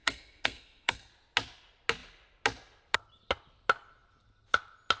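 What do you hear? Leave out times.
Billhook chopping wood.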